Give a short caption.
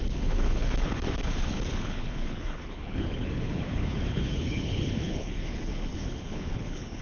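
Rushing wind buffeting the microphone of a tandem paraglider in flight.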